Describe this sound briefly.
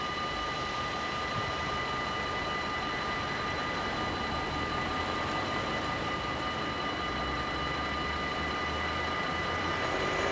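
Warning bells of a Dutch automatic half-barrier level crossing ringing continuously while the barriers are down, over the low rumble of traffic waiting at the crossing.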